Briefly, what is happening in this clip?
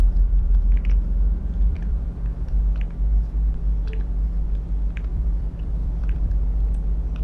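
Metal twin-ball facial roller worked over a face.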